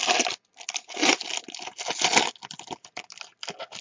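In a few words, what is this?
card pack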